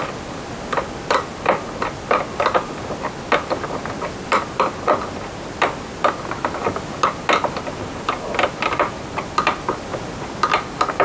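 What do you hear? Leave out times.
Ratchet wrench clicking in short, irregular runs of a few clicks at a time as the ignition coil's mounting bolt is tightened.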